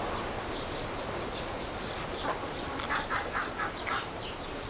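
Ducks quacking in the background, with a quick run of several calls about three seconds in.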